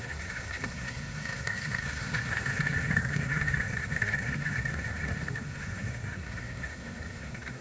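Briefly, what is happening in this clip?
Model pannier tank locomotive running along the track.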